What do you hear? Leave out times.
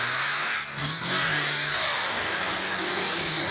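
Ford Sierra doing a burnout.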